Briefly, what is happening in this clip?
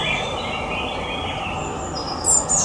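Small songbirds calling: clusters of sharp, high call notes a few times, over a continuous background of softer bird chatter and steady ambient noise.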